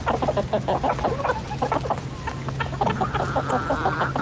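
Flock of chickens clucking faintly, many short, low clucks scattered throughout.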